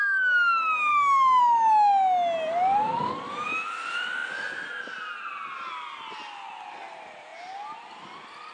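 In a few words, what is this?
siren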